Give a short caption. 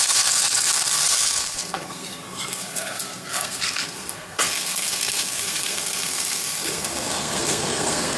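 Batter poured onto a hot iron griddle, sizzling loudly.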